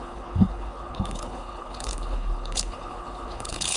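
Chinese wind-up alarm clock's bell ringing, its hammer rattling rapidly against the bell for about a second and a half near the end, as the alarm mechanism is tested after repair. Before it, a few light clicks and knocks of the movement being handled.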